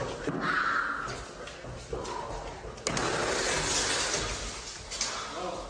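A man sprinting down a carpeted corridor falls hard: a sudden heavy thud about three seconds in, followed by a couple of seconds of scuffing, crashing noise.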